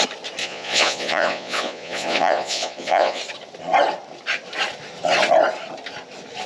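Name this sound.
dog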